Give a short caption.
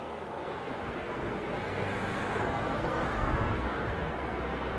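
Airbus A330neo airliner on approach, its two Rolls-Royce Trent 7000 turbofans giving a steady jet rumble and hiss that grows louder as the aircraft comes closer.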